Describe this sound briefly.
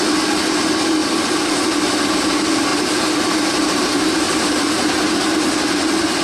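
Home-built waste vegetable oil burner, an old fire-extinguisher bottle with a pipe welded on the side, running steadily on forced air.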